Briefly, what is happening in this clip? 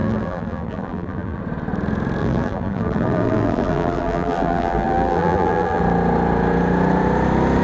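Small go-kart engine heard from the driver's seat, running hard with its pitch rising and falling again and again as the kart accelerates and lifts off through the laps.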